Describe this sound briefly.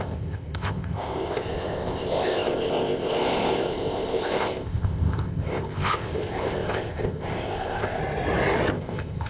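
Radio-controlled ZP1007 scale truck crawling over loose rocks and gravel: its motor and gears whir in uneven bursts as the throttle is worked, with the tyres scraping and crunching on the stones.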